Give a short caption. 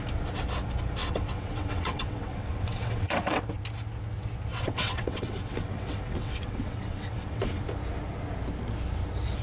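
Scattered clicks and knocks of hand work on a Honda power steering reservoir: pliers on the hose clamp and the plastic reservoir being worked loose from its mount.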